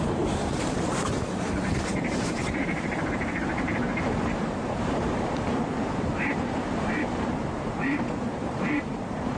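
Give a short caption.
Ducks quacking in several quick runs of rapid, evenly spaced quacks, over a steady bed of wind and water noise.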